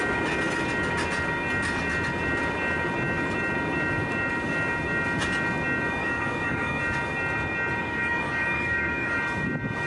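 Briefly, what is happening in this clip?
A maintenance-of-way train of flatcars rolling over a grade crossing, its wheels rumbling and clicking on the rails.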